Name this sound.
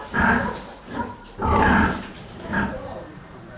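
pig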